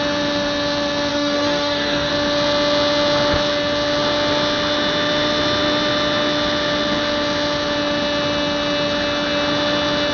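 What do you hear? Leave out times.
Electric motor and propeller of a Hubsan Spyhawk RC plane in flight, heard from a camera mounted on the airframe: a steady whine that holds one pitch throughout, over a rush of wind noise.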